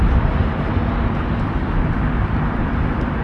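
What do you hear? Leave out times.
Outdoor ambience of vehicle traffic: a steady low rumble with faint engine hum that comes and goes.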